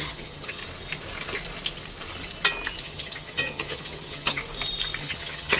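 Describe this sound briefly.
Batter-coated jackfruit pakodas sizzling steadily as they deep-fry in oil in a kadhai. Several sharp clicks come from a perforated metal skimmer knocking against the pan as the fritters are turned over.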